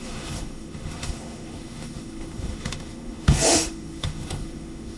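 Metal pastry blender scraping and cutting through a crumbly streusel of cold butter, flour and sugar in a glass bowl, in repeated short rasping strokes. One louder scrape comes about three seconds in.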